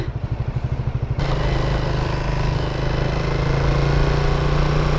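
Motorcycle engine running steadily while riding. About one and a half seconds in, the sound changes abruptly to a louder wind rush on the microphone over a steady engine hum.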